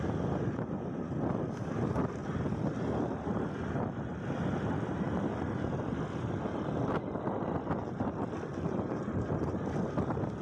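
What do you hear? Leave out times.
Motorbike riding along, with steady engine and road noise and wind buffeting the microphone.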